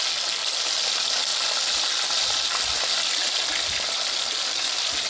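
Whole fish deep-frying in a pot of hot oil: a steady, loud sizzle.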